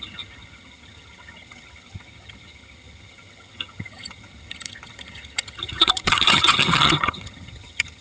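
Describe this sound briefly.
Scuba diver's regulator exhausting bubbles underwater.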